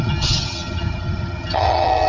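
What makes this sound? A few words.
locomotive horn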